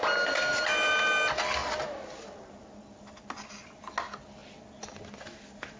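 Canon Selphy CP1300 dye-sublimation photo printer's motor whining steadily as it runs the print through, then winding down with a falling pitch about two seconds in. A few short clicks and taps follow as the finished print is lifted from the tray.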